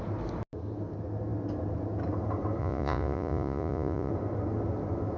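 Wheel balancer spinning a tyre and alloy wheel on its shaft during a balancing run: a steady low hum. It breaks off for an instant just under a second in, and a few faint ticks come through.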